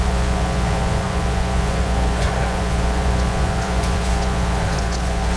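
Steady electrical mains hum and buzz through the church sound system, an unchanging drone with many evenly spaced overtones, with a few faint clicks of pages being handled.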